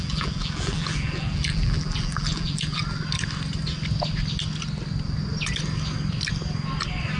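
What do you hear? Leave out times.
Crisp biting and chewing of raw, unripe green ambarella fruit, with sharp crunches at irregular intervals.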